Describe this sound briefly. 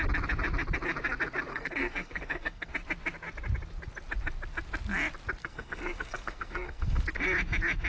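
A huge flock of ducks calling in flight overhead: many overlapping calls at once, a continuous din that swells and eases by turns, with a low rumble underneath.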